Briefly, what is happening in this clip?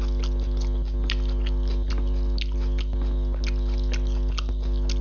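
Chewing and biting sounds of a person eating rice and curry by hand.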